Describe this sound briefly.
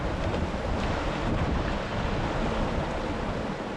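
Loud, steady rushing noise with uneven low rumbling buffets from wind blowing across the microphone.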